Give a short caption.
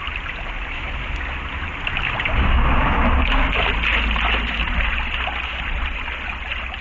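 Shallow stream trickling steadily.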